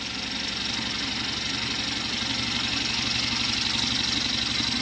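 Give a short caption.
Vz235 CoreXY 3D printer's stepper motors whining as the print head races back and forth at very high speed and 50k acceleration.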